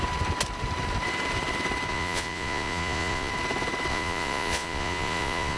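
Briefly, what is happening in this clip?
Helicopter in flight: a steady turbine whine over dense rotor and engine noise.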